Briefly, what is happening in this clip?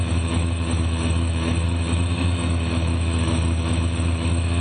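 DJI F450 quadcopter's electric motors and propellers whining steadily, picked up by the camera riding on the drone.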